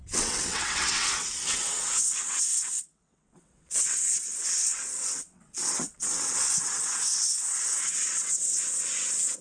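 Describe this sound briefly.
Compressed air hissing from a hand-held air gun in long bursts with short breaks.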